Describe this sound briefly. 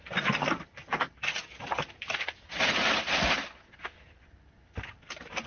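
Gloved hands moving glass jars, tins and plastic bottles out of a cluttered cupboard.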